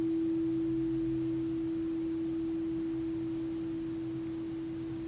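Quartz crystal singing bowl ringing out with a single steady, pure tone that slowly fades.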